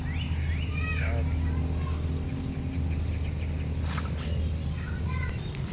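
Insect trilling in repeated high-pitched stretches of about a second each, over a low steady hum, with a sharp click near the end.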